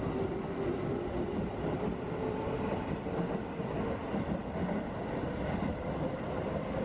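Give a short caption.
Keio Line commuter train passing over a level crossing, wheels clattering on the rails, with a motor whine that rises slowly as the train accelerates.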